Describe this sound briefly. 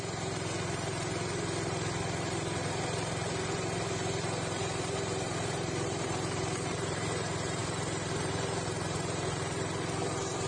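Small petrol engine driving a stone chili-grinding mill, running steadily under load as fresh chilies are ground into paste.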